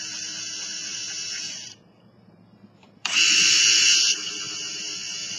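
Electric actuator motor of a motorized ball water shutoff valve running with a high-pitched whir as it turns the valve: one stroke ends about one and a half seconds in, and after a short pause the next stroke starts, loud for about a second, then quieter until it stops near the end.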